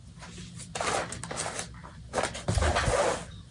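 Rustling of a large piece of Lugana cross-stitch fabric being lowered and handled, in irregular patches, with a soft thump about three seconds in as it is put down.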